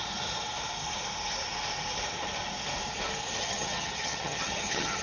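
Ivatt 2MT 2-6-0 steam locomotive No. 46447 and its carriages running slowly into a station, a steady noise without any sharp beats.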